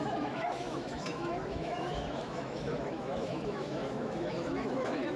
Soundscapes > Urban
Salamanca 26 May 2024 ext cafes and streets 01
People dining and talking in outdoor cafes in Salamanca, Spain in 2024. Recording device: Samsung smartphone.
outdoor-cafe, Spain, diners, Salamanca